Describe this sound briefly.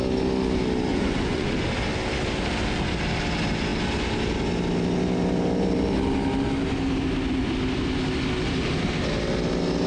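Engine of an Aprilia sport motorcycle running at speed with wind rush. Its pitch rises and falls several times as the throttle opens and closes.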